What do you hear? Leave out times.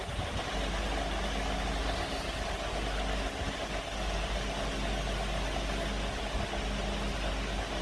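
A steady low mechanical hum with a deep drone under it.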